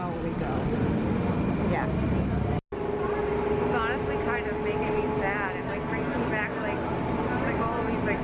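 A Disney resort bus's engine and road noise, heard from inside the cabin, with indistinct passenger voices over it. The sound cuts out briefly about two and a half seconds in, and after that a steady hum is held for a few seconds.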